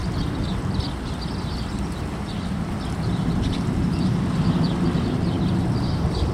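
Steady rain pattering on nearby surfaces, with birds chirping over it again and again.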